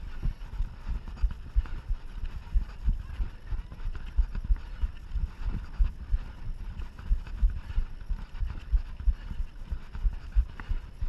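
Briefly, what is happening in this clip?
Mountain bike ridden fast over a rough cross-country trail.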